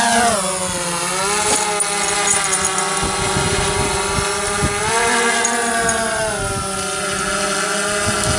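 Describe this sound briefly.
DJI Phantom quadcopter's motors and propellers spinning up for takeoff.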